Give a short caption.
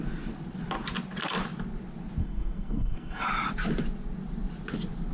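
Hand tools and engine parts being handled in a car's engine bay: scattered light clicks and knocks at irregular intervals.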